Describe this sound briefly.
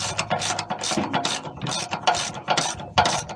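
Socket ratchet clicking in runs of quick strokes, with short pauses between runs, as a 16 mm bolt is tightened.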